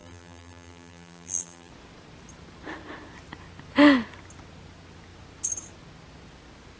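One short vocal sound about halfway through, rising then falling in pitch, with a few faint sharp clicks before and after it.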